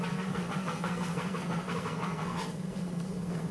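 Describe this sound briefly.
Scissors cutting thick leather, a few faint snips, over a steady low hum and a continuous breathy noise.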